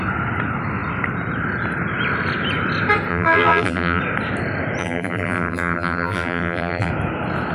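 Steady street and traffic noise, with a short vehicle horn toot about three seconds in.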